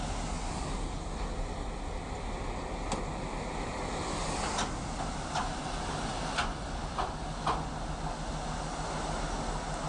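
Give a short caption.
Train of POM-025/POM-026 snowplow cars rolling past, steel wheels clicking over rail joints at intervals, over the steady low drone of a 2M62 two-stroke diesel locomotive.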